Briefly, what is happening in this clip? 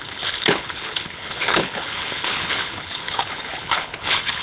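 Machete chopping into a banana plant's soft trunk.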